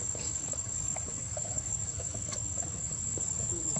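Insects droning at one steady high pitch, over a low rumble of background noise, with scattered faint clicks.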